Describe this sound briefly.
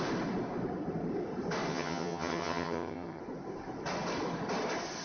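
New York City Subway R46 train departing the station past the platform.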